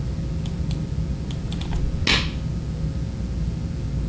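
A few faint clicks at a computer, then one sharper, louder click a little past halfway, over a faint steady hum.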